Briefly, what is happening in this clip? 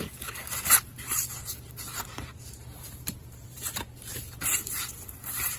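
1990 Upper Deck baseball cards, stiff glossy cardstock, sliding and flicking against each other as a stack is thumbed through by hand: soft scattered rustles and clicks, with a few louder flicks.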